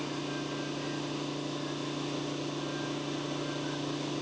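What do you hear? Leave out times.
Industrial vacuum press running mid-cycle: a steady, unchanging machine hum with a constant low drone.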